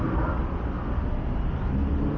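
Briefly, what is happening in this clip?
Street noise: a passing vehicle's steady low rumble.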